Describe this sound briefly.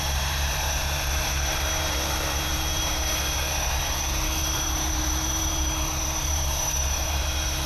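Align T-Rex 550E electric RC helicopter in flight: the steady whine of its electric motor and gears with the whirr of the rotor blades, the blade sound sweeping up and down in pitch as it moves about.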